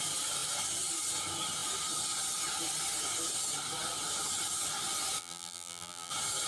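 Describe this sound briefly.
Narrow-gauge steam train getting under way, heard from a carriage window: the locomotive's steam hissing and its exhaust chuffing in a regular beat, over the rumble of the carriage wheels on the rails with a faint squeal.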